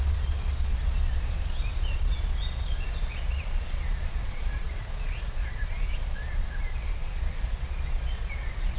Berlin, Buch, Mittelbruch / Torfstich - wetland, nature reserve
20:00 Berlin, Buch, Mittelbruch / Torfstich 1
Deutschland, 18 June 2020, 20:00